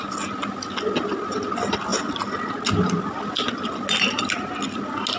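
Metal fork clinking against a ceramic plate while twirling and lifting instant fried noodles, with about three sharp clinks in the second half.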